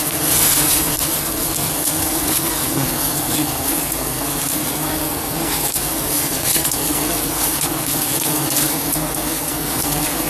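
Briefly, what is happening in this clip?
A giant honeybee colony buzzing in a dense, steady hum while it is being smoked, with scattered sharp clicks throughout.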